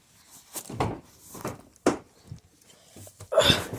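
Scuffs, rustles and knocks of a person climbing into a car's driver seat, with a louder bump near the end.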